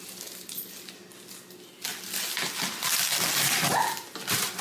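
Plastic wrapping and packing material crinkling and rustling as parts are pulled out of a shipping box. It is faint at first, then loud from about three seconds in.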